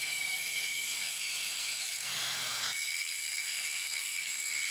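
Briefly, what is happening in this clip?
Angle grinder running steadily against a boat propeller blade, a loud high-pitched grinding whine that shifts in pitch several times as the disc's load changes. The blade is being dressed after striking a rock.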